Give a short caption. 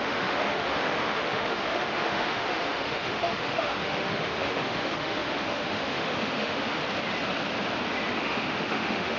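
Fast mountain river rushing and churning over rocks and small cascades, a steady, even rush of white water.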